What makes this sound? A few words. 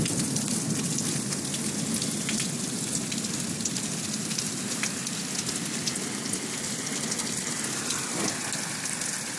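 thunderstorm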